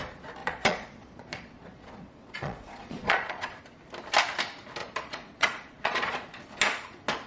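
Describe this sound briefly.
Plastic parts of a Roomba 614 robot vacuum being handled and pulled apart as its bumper comes off: many irregular sharp clicks and knocks of hard plastic.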